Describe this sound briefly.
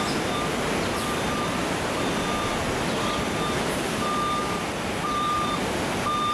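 Steady rush of a fast, rocky mountain river in spate.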